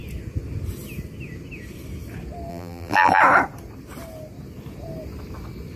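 A puppy barks once, a short loud yap about three seconds in. Faint bird chirps in the background.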